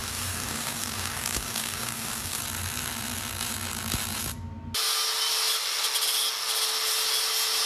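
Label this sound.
welder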